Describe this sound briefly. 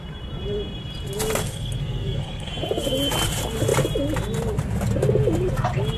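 Domestic pigeons cooing.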